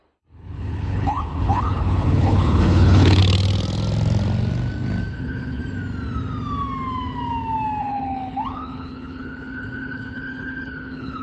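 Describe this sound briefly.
Fire engine sirens on an emergency response. After a short steady beep, there is a loud low rumbling burst.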